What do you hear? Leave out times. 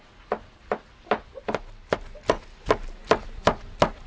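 Heavy cleaver chopping cooked chicken meat on a wooden cutting board.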